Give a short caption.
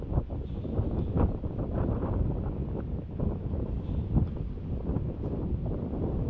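Strong wind gusting and buffeting the microphone with a deep, rumbling noise.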